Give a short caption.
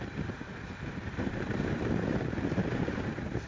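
Wind rushing over the microphone, mixed with the engine and road noise of a Suzuki V-Strom 650 XT adventure motorcycle being ridden at a steady pace.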